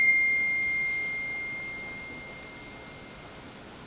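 A single bell-like chime: one clear pure tone that starts suddenly and fades away slowly over about three seconds.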